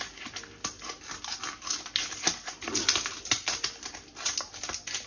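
Plastic vacuum-pack wrapping on a sausage crinkling as it is handled and cut open with scissors, in irregular short rustles and clicks.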